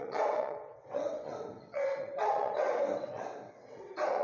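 A dog barking repeatedly, about two barks a second, with short pauses between runs.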